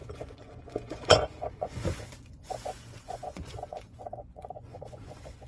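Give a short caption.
Plastic bags rustling and crinkling as food is unwrapped, with light knocks and clatters of containers and a bowl being set down on a table.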